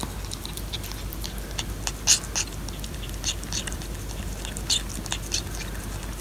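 A ferret licking and chewing cream and Christmas pudding from a bowl: faint, irregular wet smacks and clicks, the loudest about two seconds in.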